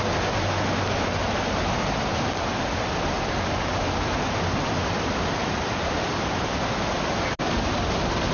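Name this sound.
rain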